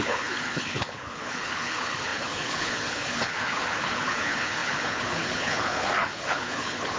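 Vacuum cleaner running with a steady hiss, its floor nozzle working over the floor, dipping briefly about half a second in and again near the end.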